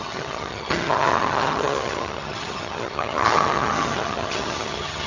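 Bowling alley sounds: balls rolling down the lanes and pins being struck, with two sudden louder hits about half a second in and about three seconds in.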